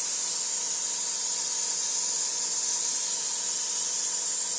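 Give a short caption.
Gravity-feed airbrush spraying paint: a steady hiss of air and paint that holds level throughout, with a faint steady hum underneath.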